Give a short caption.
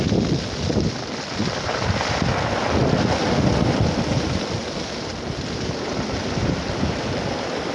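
Strong wind rushing over the microphone with waves breaking on the beach, swelling and easing several times.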